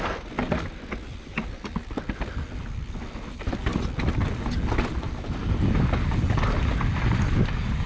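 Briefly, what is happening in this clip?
Mountain bike descending a dirt trail: wind rumbling on the camera microphone over tyres on dirt and rock and the rattle and knock of the bike over bumps.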